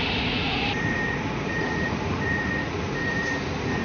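An excavator's travel alarm beeps steadily, a little under two beeps a second, over the running diesel engine. The beeping starts about a second in, just as a steady hiss cuts off.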